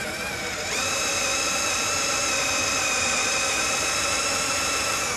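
Cordless drill boring a pilot hole into old steel with the bit biting into the metal, its motor whining steadily. The pitch steps up about a second in as the trigger is squeezed further.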